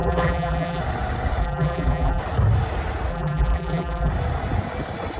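Autocar ACX garbage truck's engine running steadily while its Labrie Automizer side-loader arm lowers a trash cart back to the curb, with a few knocks from the arm and cart, the loudest nearly two and a half seconds in.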